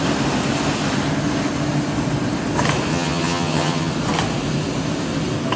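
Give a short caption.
Trumpf Trumatic 160R CNC turret punch press running.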